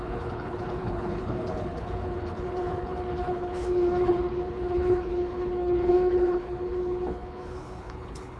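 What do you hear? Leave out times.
Amtrak Keystone push-pull passenger train pulling into the station cab car first and slowing to a stop. It makes a steady rumble with a high whine that grows louder as the train draws alongside, loudest shortly before it stops.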